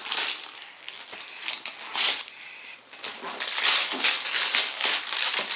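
Wrapping paper being torn and crinkled off a gift box in a series of rips and rustles, with one burst about two seconds in and a busier run through the second half.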